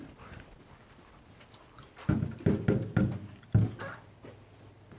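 Knuckles knocking on a dorm room door: a quick run of about five knocks a little past halfway, the last one the loudest.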